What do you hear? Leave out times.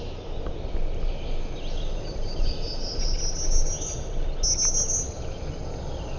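Wild turkey gobbling faintly among calling songbirds, with several quick rising whistled notes from the songbirds.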